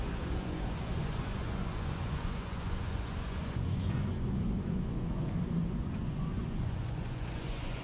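Steady road traffic noise, with a motor vehicle's engine humming low and close from about halfway through.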